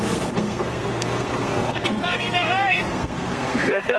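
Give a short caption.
Excited, unintelligible voices shouting and calling out.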